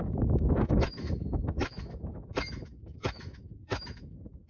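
Gunshots fired in an even string, six sharp bangs about three-quarters of a second apart, each leaving a short metallic ring, after a low rumble in the first second.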